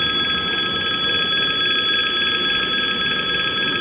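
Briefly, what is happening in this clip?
Level-crossing warning bell ringing continuously, a steady electric ring, over the low rumble of freight container wagons rolling slowly across the crossing.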